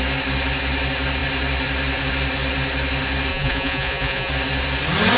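DJI Mini 2 drone's motors with the stock DJI propellers spinning up and running at a steady whir. About five seconds in, the pitch rises and it gets louder as the motors throttle up to lift off.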